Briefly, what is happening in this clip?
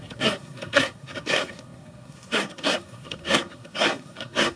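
Coconut flesh being scraped on a hand grater.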